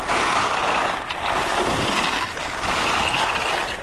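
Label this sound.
skis on snow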